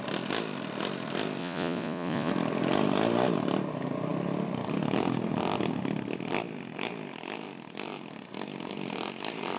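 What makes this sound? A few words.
mini trike engine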